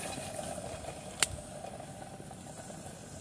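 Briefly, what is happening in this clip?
Small twig campfire burning under a covered frying pot: faint crackling over a soft steady hiss, with a few sharp pops.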